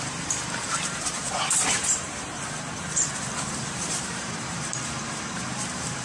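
Soft coated wheaten terriers playing and nosing in grass: a few short snuffles and rustles over a faint low hum, the loudest about one and a half seconds in.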